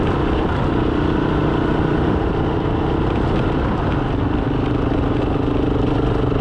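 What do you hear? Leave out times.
Motorcycle engine running steadily while riding, with road noise and no marked changes in speed.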